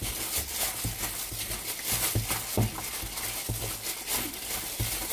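A gloved hand mixing flounder pieces in a thick starch and egg-white batter in a metal bowl: wet squishing with irregular soft knocks, and one sharper click a little before halfway.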